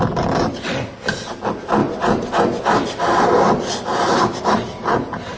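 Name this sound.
chisel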